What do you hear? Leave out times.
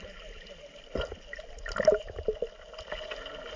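Muffled underwater sound picked up by a camera held below the surface: a steady faint hum with scattered clicks and knocks.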